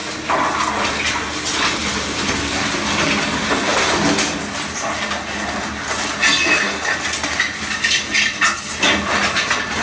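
Steel tracks of a heavy tracked road-building machine clanking and screeching as it moves, with a sustained high metallic squeal about two-thirds of the way through.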